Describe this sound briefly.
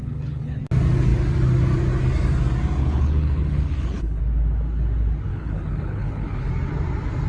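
A crinkly plastic candy wrapper is handled and opened.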